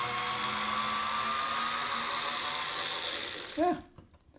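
Black and Decker 9019 cordless screwdriver, refitted with an 18650 lithium-ion cell, running in reverse to back a screw out of wood: a steady motor and gearbox whine that rises slightly in pitch. It stops just before four seconds in, after a short final blip.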